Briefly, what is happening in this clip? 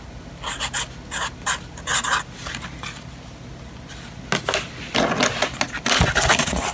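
Felt-tip marker writing numbers on cardboard in a series of short strokes.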